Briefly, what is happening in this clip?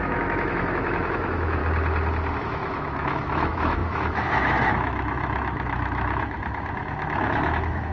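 Belarus MTZ-510 tractor's diesel engine running hard under load while the tractor is stuck, straining to pull a mud-loaded trolley out. The engine note swells and eases repeatedly.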